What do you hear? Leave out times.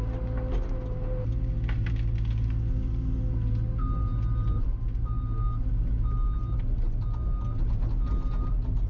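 CAT 314 excavator's diesel engine running steadily under work, heard from inside the operator's cab.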